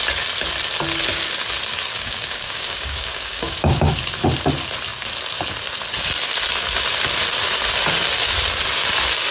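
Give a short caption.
Sliced red bell peppers and onion sizzling steadily in hot oil in a steel wok, turned with a wooden spatula.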